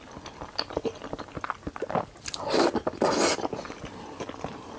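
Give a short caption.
A person slurping ramen noodles close to a clip-on microphone.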